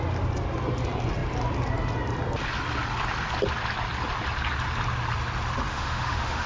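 Steady low rumble and hiss of outdoor background noise, with one sharp click about three and a half seconds in; a voice starts just before the end.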